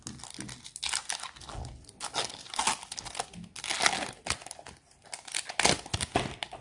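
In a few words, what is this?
foil wrapper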